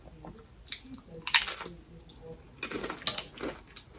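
Close-up chewing and crunching of a crunchy Jack in the Box taco, with sharp crackling bites. The loudest crunch comes about one and a half seconds in and more follow around three seconds in. A short hummed voice sounds at the very end.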